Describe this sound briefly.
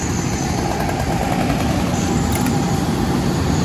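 Fire engine's engine and pump running while a hose line sprays water onto a burned car: a loud, even rumble and rush that grows slowly louder.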